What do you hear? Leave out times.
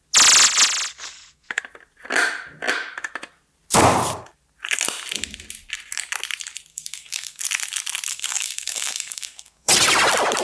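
Plastic and foil candy wrappers crinkling and crackling as they are unwrapped and torn open by hand, with dense crackling broken by a few louder rips.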